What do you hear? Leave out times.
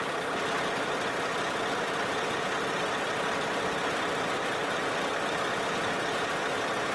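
Semi truck's diesel engine idling steadily, with the air conditioning on full and its compressor engaged.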